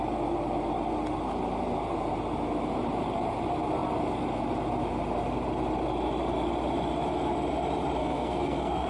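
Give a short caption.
Heavy diesel truck engines labouring up a steep hairpin climb: a steady low rumble that grows louder as a loaded truck comes round the bend.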